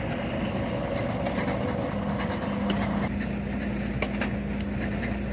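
Combine harvester's engine running steadily, a constant mechanical hum with a few faint clicks.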